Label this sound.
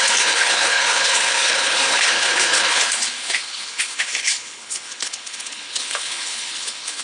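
blower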